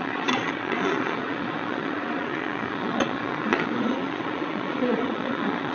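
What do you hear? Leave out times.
Boiled eggs sizzling in hot oil in a nonstick pan, with a metal spatula clicking against the pan a few times as it turns them.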